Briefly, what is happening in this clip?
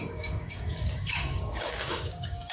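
Metal cutlery clinking and scraping on a plate during a meal: a scatter of light clicks, some with a brief high ring.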